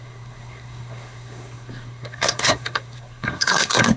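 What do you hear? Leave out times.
Single-edge razor blade scraping and picking leftover hot glue off painted dollhouse wood trim.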